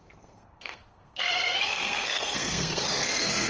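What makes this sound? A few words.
impact wrench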